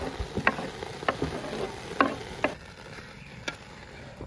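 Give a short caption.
Chopped onions and peppers sizzling in a hot pot.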